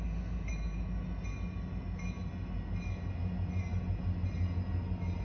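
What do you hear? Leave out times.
Freight train on the rails.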